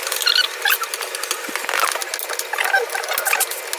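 Scattered small clicks, taps and rustles from hands handling flat-pack furniture panels and small fittings, irregular and light.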